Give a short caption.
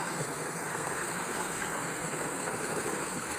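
Water rushing steadily through a small concrete drainage channel.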